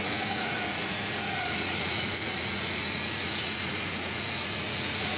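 Sawdust drum dryer plant running: electric-motor-driven fans and machinery making a loud, steady noise with a constant low hum underneath.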